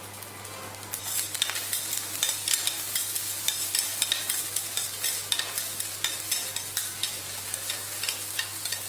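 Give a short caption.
Metal spatulas scraping and tapping on a teppanyaki steel griddle as fried rice is chopped and turned.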